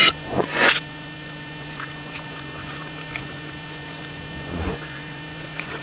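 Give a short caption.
Steady electrical hum under scattered sharp clicks and clinks of a metal fork and knife against a plate.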